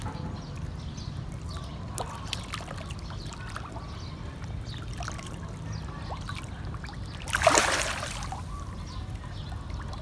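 Water splashing and slurping as a tightly packed school of fish thrashes at the surface, competing for food, with many small splashes and one louder splash about seven and a half seconds in.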